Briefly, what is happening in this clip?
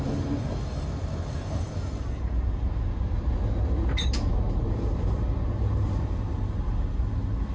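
Railway carriage running on the track, heard from inside a couchette car.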